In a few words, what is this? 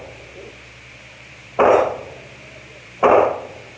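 rifle gunshots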